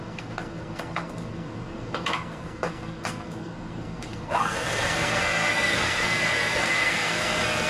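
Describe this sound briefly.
A few light clicks and knocks.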